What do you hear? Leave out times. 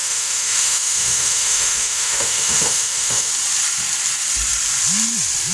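Chicken mince and chopped onions sizzling in a non-stick frying pan while they are stirred with a silicone spatula, with scattered scrapes and taps against the pan.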